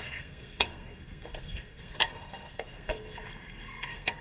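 A hand wrench clinking on metal against the AC compressor's clutch pulley bolt: a few sharp, irregular clicks, about four of them loud, spread over four seconds. A rooster's crow trails off right at the start, and a chicken clucks faintly.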